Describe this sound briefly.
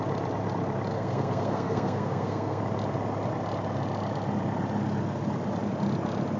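Light airplane's piston engine and propeller running steadily at low power, heard from inside the cockpit.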